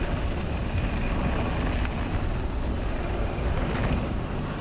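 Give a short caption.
Wind buffeting the microphone of a camera carried on a moving mountain bike: a steady rush of noise strongest in the low end, with the rolling bike's rattle and occasional sharp clicks.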